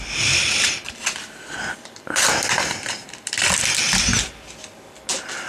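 Foil Pokémon booster-pack wrappers crinkling and being torn open by hand, in three main bursts of tearing and rustling.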